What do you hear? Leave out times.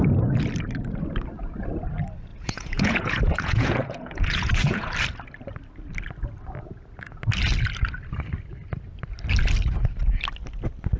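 Lake water splashing and gurgling around a camera plunged underwater, in uneven bursts of bubbling and sloshing.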